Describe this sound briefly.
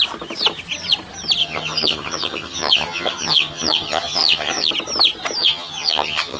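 Ducklings peeping continuously.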